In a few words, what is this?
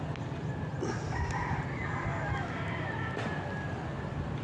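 animal call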